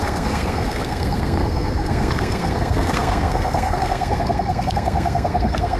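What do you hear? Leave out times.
Night chorus of insects and frogs: a steady high-pitched insect tone and a fast pulsing trill over a low rumble.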